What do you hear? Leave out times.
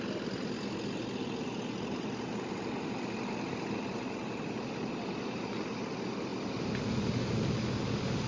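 A motor vehicle engine idling steadily with a low hum.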